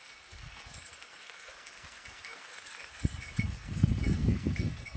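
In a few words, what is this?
microphone rumble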